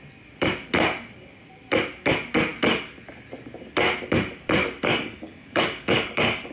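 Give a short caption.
Rubber mallet striking a Ninebot ES4 scooter's front tire to tap it down over its rim on a 3D-printed jig. The blows come in quick runs of several with short pauses between.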